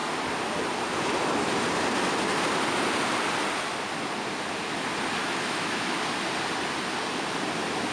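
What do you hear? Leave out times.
Stormy sea surf.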